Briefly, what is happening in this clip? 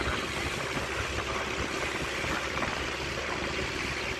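Small wooden boat's engine running steadily under way, with water rushing and splashing along the hull as it pushes through choppy waves.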